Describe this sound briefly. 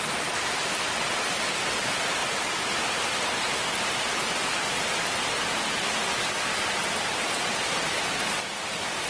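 Steady, even rush of water from a shallow stream running over flat rock slabs, with a few sudden brief dips where the sound shifts.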